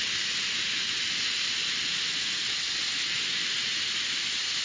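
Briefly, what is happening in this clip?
Zip-line trolley pulleys running along the steel cable at speed: a steady loud high hiss with a faint whine that slowly rises in pitch.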